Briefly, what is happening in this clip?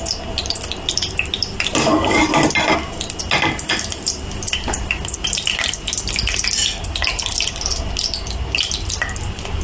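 Shahi jeera and green cardamom sizzling in hot oil and ghee in a pressure cooker, with scattered small crackling pops.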